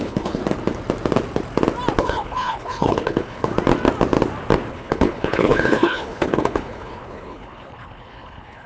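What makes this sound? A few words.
firecracker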